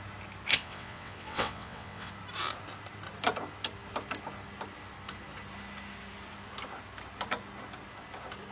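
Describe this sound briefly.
Light metallic clicks and clinks, scattered and irregular, as steel spacer washers and pulley parts are handled on a VW Beetle's generator pulley.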